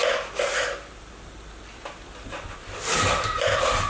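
Kitchen knife slicing through a raw russet potato and knocking on a plastic cutting board: two quick cuts about half a second in, then a few more cuts close together near the end.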